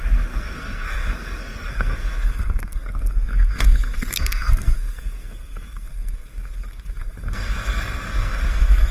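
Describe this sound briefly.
Wind buffeting a helmet-mounted action camera as a skier runs down the slope, a deep rumble with skis hissing on the snow that swells and fades. Several sharp knocks cut through, from the skis and the ride.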